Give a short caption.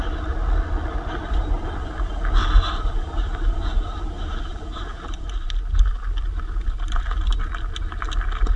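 Riding noise from an e-mountain bike on a trail descent: steady wind rumble on the microphone, with scattered clatter and knocks from the bike over rough ground.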